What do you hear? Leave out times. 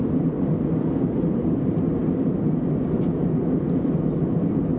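Steady cabin noise of an airliner in flight: an even rush of air and engine drone with a low hum, unchanging throughout.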